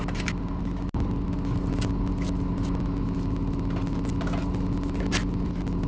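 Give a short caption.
Steady machine hum with a low drone, broken by scattered light clicks.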